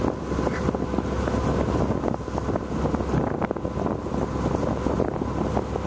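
A boat's engine running steadily under way, a low drone with a rushing of wind over the microphone.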